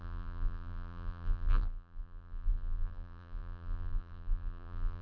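Wind buffeting the microphone in a fluctuating low rumble over the steady rush of river water, with one sharp knock about one and a half seconds in.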